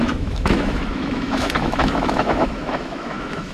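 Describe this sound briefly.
Mountain bike descending a dry dirt singletrack: tyres rolling over the dirt and the bike knocking and rattling over bumps, with wind buffeting the microphone.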